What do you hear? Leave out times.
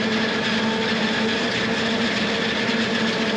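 Self-propelled forage harvester running steadily under load while chopping standing corn: a continuous loud machine drone with a steady hum.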